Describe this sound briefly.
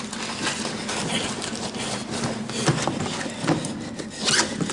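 Rustling and handling of a cloth holdall and a briefcase.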